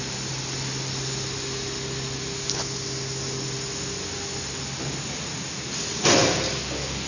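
Fujitec 4200 kg freight elevator car travelling between floors: a steady low hum with a higher whine that stops about five seconds in as the car slows. About six and a half seconds in there is a sudden loud noise.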